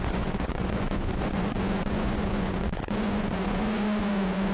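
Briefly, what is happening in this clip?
Race car engine running hard under a loud, continuous noise of wind and tyres, driven so loud that the recording is saturated.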